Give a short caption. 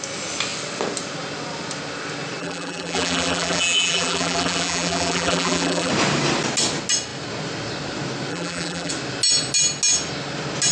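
Hammer taps on iron against an anvil block, ringing metallic clinks.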